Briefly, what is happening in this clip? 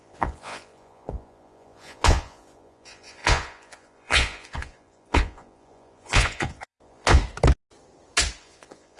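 Hatchet splitting firewood into kindling on a wooden chopping block.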